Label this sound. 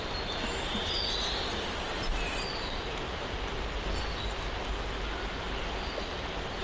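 songbird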